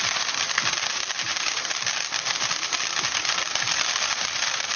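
SP22502 'Snowflake Silver Willow' ground fountain firework burning: a steady hiss of spraying sparks with dense crackling pops from its bursting stars.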